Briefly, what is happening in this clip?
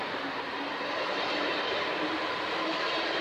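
Electric multiple-unit passenger train passing close by, a steady rolling rumble with a thin whine slowly rising in pitch.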